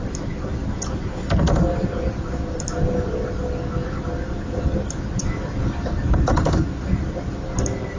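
Computer keyboard keys tapped in two quick bursts, about one and a half seconds in and again about five seconds later, with a few single faint clicks between, over a low steady background hum.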